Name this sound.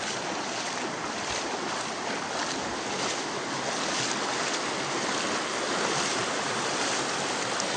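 floodwater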